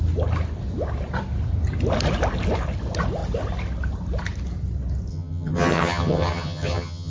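Pool water gurgling and splashing around a camera held at the surface, with many short bubbly gurgles and a louder gush about five and a half seconds in.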